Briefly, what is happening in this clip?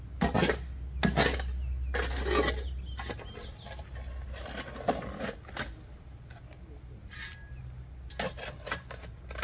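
Digging tool working a planting hole in rocky soil.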